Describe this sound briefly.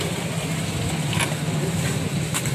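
A steady low engine hum, with a few faint light clicks.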